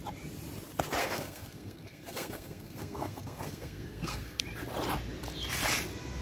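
Scattered soft clicks, rustles and scuffs of a handheld camera being moved and footsteps on a concrete rooftop, over a low background rumble. Near the end a steady pitched tone starts.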